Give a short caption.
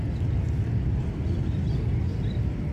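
Steady low rumble of wind buffeting the microphone outdoors, with faint distant voices beneath it.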